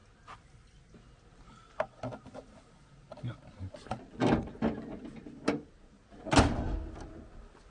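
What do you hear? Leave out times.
Clicks and knocks of handling parts in a van's engine bay.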